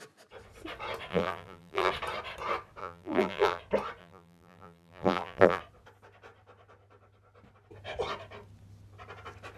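Husky panting in irregular bursts, with a couple of short falling vocal sounds about three seconds in.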